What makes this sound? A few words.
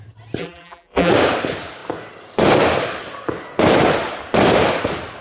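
fireworks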